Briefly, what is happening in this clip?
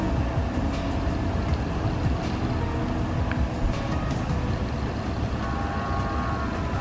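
Low, steady background rumble with a faint hum and a few soft clicks: quiet room noise.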